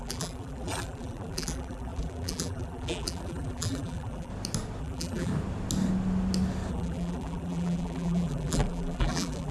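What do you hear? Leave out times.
Irregular clicking and tapping of computer keyboard keys at a desk, sparse rather than steady typing, with a few louder knocks, over a steady low hum.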